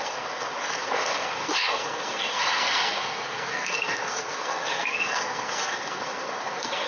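Outdoor background with faint short high chirps here and there, and one short sharp burst of noise about one and a half seconds in.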